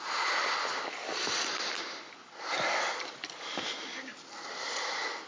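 A hiker breathing hard through the nose and mouth on a steep uphill climb, with several separate breaths about a second apart. A couple of sharp clicks about one and a half seconds in.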